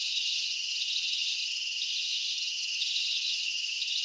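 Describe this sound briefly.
Insect chorus.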